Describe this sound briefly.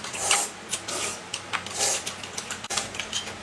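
Eating sounds at a table: spoons clinking against glass bowls, short slurps and sips of a thick black sesame drink, and puffs of blowing on hot dumplings. A steady low hum runs underneath.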